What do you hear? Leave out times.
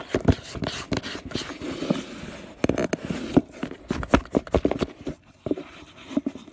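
Scratching and scraping on cardboard as a cat moves about inside a cardboard box: dense, irregular scratchy clicks in two long stretches.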